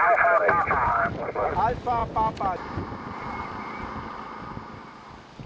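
Kenwood TS-60 six-metre transceiver's receiver audio through its speaker: the garbled voice of a distant station breaking through band noise, then a steady hiss of static that slowly fades away.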